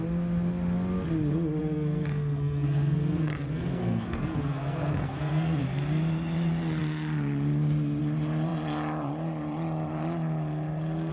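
Mitsubishi Lancer Evolution rally car's turbocharged four-cylinder engine running hard at high revs as it slides around a dirt track, its pitch dipping and climbing with throttle and gear changes. The sound drops sharply near the end.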